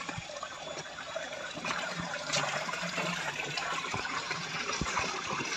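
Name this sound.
water spout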